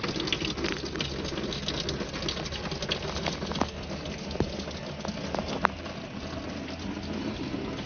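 Engine coolant running out in a steady stream from the disconnected lower radiator hose of a Jeep Wrangler JK as the cooling system drains. A few light clicks about halfway through.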